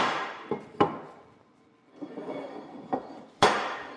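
Tack-welded steel mandrel pieces clanking as they are flipped over and set down on a metal work surface: a few sharp metal clanks, the loudest right at the start, each ringing briefly, with quieter knocks between.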